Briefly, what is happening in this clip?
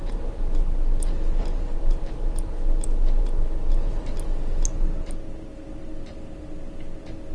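Steady low hum of a quiet room.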